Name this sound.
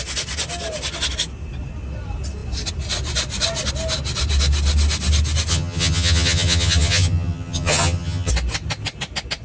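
hacksaw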